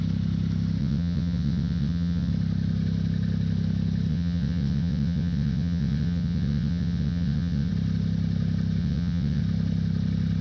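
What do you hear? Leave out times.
An engine or motor running steadily at one constant low pitch.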